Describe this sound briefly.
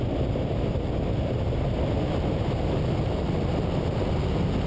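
2011 Corvette Z06's 7.0-litre LS7 V8 running hard at track speed, mixed with heavy wind and road noise; a steady, dense sound with no breaks.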